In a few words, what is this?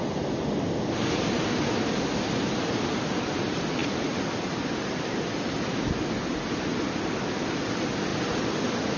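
gas stove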